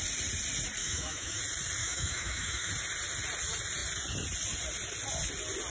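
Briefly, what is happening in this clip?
Chicken pieces sizzling on a hot flat-top griddle: a steady, unbroken hiss.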